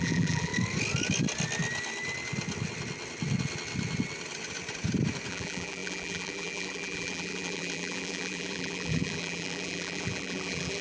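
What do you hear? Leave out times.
Radio-controlled Bell 206L scale helicopter spooling up.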